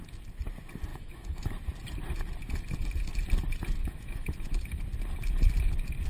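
Downhill mountain bike rolling down a dirt track: tyres rumbling over the dirt and the bike rattling over bumps, with wind buffeting the bike-mounted microphone. The rumble grows steadily louder as the bike picks up speed.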